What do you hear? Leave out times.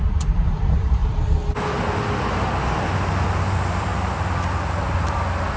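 Steady low rumble and hiss of a small hatchback towing a person on inline skates over concrete.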